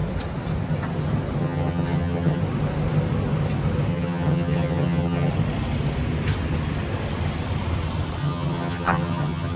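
A motor vehicle engine running with a steady low rumble. A single thump comes about nine seconds in.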